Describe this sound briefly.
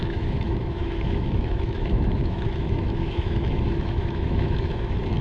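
Wind buffeting the microphone of a camera riding on a moving mountain bike, mixed with tyre rumble on an unpaved rail trail.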